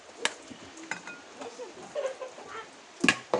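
A metal utensil knocking and scraping against an aluminium pot while cuscuz is served out into a glass bowl: a few sharp clinks, the loudest two near the end, with soft scraping between them.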